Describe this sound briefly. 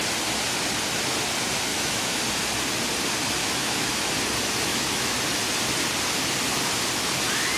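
Waterfall pouring into a rock plunge pool: a steady, even rush of falling water.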